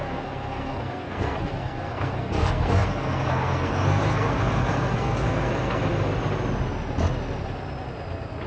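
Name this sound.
tractor engine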